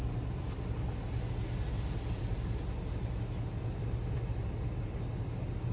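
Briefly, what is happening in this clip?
Steady low rumble of a car's engine and road noise heard inside the cabin while driving.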